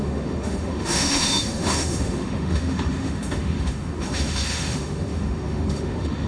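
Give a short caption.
SNCF Intercités Corail passenger coaches rolling past, their wheels clicking repeatedly over rail joints.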